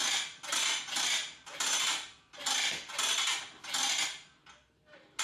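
A Kevlar-braided pressure washer hose being pulled out hand over hand, each pull a rasping swish, about two a second. The pulls stop briefly late on, and there is one more just before the end.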